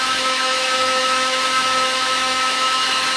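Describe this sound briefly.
Steady whirring hum of a small motor, with a constant pitch that does not change.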